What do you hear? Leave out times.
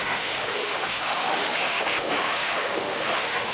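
Pressure washer jet hissing steadily as it sprays water against a truck's engine components and chassis rail.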